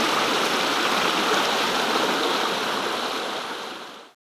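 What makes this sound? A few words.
stream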